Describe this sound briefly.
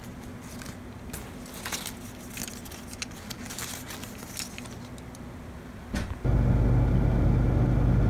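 Rustling of new fabric and crinkling of attached paper and plastic tags as it is handled, with scattered small clicks.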